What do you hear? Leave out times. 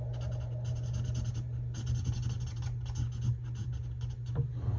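Marker tip scratching across paper in quick back-and-forth colouring strokes, coming in runs with short pauses between them, over a low steady hum.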